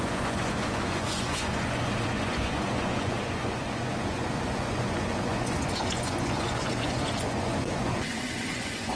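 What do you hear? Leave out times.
Tap water running onto cooked noodles in a wire-mesh strainer in the sink as they are rinsed, a steady rush.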